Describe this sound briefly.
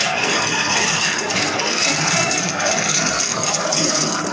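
PVC wire extrusion line running, with a steady mechanical rattle and scraping from the machinery as the copper strands feed into the extruder head.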